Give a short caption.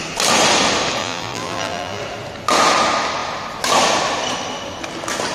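Badminton racket strikes on a shuttlecock during a fast doubles rally.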